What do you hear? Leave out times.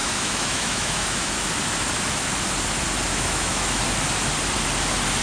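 Water pouring over the spillway of a small concrete dam into a rocky stream bed.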